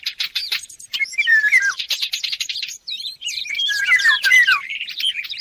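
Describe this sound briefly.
Mixed bird-call recording of Eurasian golden orioles and warblers ('fig birds'): dense, fast twittering and chattering with short falling whistles, in runs broken by brief gaps.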